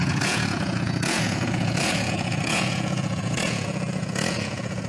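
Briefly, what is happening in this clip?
Racing kart powered by twin Predator single-cylinder four-stroke engines, running hard as it pulls away. The engine note grows fainter as the kart goes far off.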